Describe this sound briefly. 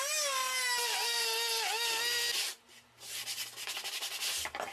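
Handheld trim router with a flat (straight) bit cutting a groove across a wooden panel along a clamped guide. The motor's whine sags in pitch and recovers several times as the bit takes the load.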